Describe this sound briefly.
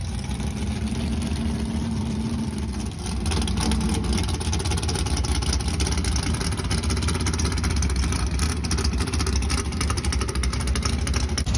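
Mud-drag truck's big race engine, exhaust through long headers, blipped in several sharp revs.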